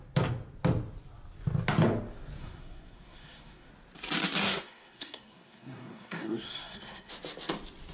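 A rubber mallet knocks about four times on a glued laminate stair nose, seating it so it doesn't lift. Then masking tape is pulled off the roll in rasping strips and torn, taping the nose down while the glue sets.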